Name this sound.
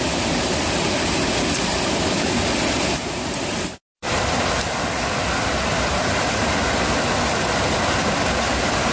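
stream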